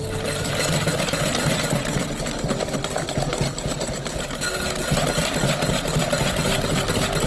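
Wire balloon whisk beating a thick cocoa and egg-yolk paste in a glass bowl: fast, steady scraping and clicking of the wires against the glass.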